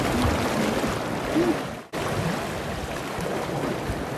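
Steady rushing wash of sea water on the shore. It cuts out for an instant about two seconds in.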